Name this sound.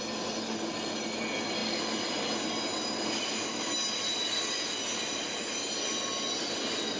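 freight train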